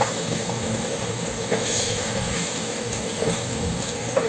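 Chopped garlic hitting hot cooking oil in a stainless steel pot and sizzling, starting just after a click as it goes in and then frying with a steady hiss. A wooden spatula stirs it, with a few light taps against the pot.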